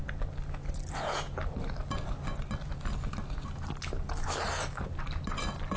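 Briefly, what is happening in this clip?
Close-miked chewing and wet mouth sounds of a person eating rice and seafood curry by hand, with dense small clicks and a few louder crunchy bites. A steady low hum sits underneath.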